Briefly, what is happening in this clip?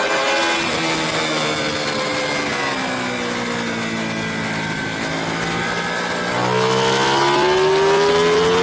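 Racing motorcycle engine heard from on board. Its revs climb under acceleration and fall back in several long sweeps.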